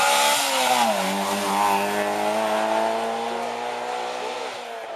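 Ford Escort Mk1 rally car's engine at high revs as the car passes and pulls away. The note dips about a second in, then holds steady while fading with distance, and drops again near the end.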